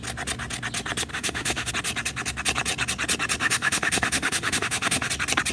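Spine of a Cold Steel Finn Hawk knife scraping a stick of fatwood into fine shavings. The strokes are rapid and even, about eight a second.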